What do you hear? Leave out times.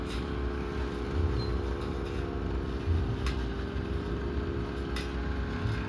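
A small engine or motor runs steadily, a constant droning hum that wavers slightly in pitch, with irregular low rumbles from wind on the microphone.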